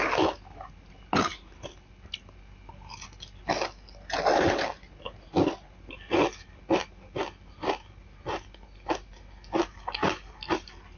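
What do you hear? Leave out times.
Ice being bitten and chewed close to a clip-on microphone: a quick, irregular run of sharp, crisp crunches, with a couple of longer, noisier stretches of grinding crunch.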